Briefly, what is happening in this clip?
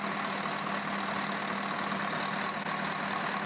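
Large marine diesel engine running steadily in a yacht's enclosed engine room during its test run, a continuous machine drone whose tone shifts abruptly a few times.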